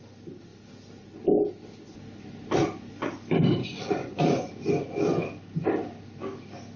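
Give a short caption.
Rolling pin with plastic end rings rolling out dough on a wooden table, knocking and bumping against the tabletop. There are a couple of single thuds.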